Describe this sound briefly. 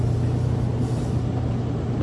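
Car cabin noise while driving on a flooded road: a steady low engine and road hum.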